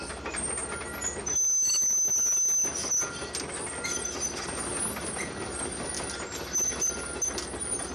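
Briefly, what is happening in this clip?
Komatsu PC120-8 excavator travelling on its steel tracks: diesel engine running, tracks clanking and squeaking, and the travel alarm beeping in a steady rhythm.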